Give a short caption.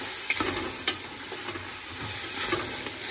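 Sliced white onions sizzling in a stainless steel pot with no oil, stirred with a wooden spoon that scrapes and knocks against the pot now and then.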